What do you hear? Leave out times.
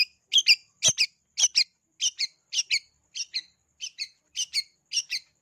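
Long-tailed shrike (cendet) calling: a long run of short, sharp notes.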